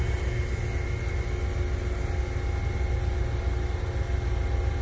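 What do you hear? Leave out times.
Freight train's diesel locomotives running, a steady low rumble with a steady hum over it and a few faint clicks.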